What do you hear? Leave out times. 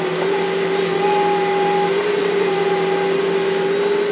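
Hitachi Zaxis 200-5G excavator's diesel engine and hydraulics running steadily with a constant whine as the bucket works logs.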